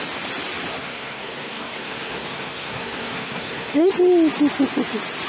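Fast water rushing steadily through a concrete irrigation channel. About three and a half seconds in, a loud hooting call cuts across it: a rising note, a longer held note, then a few shorter notes trailing off.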